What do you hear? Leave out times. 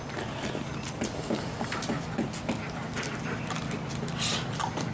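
A dog moving about on a tiled floor: scattered light clicks and taps at irregular intervals, over a faint steady low hum.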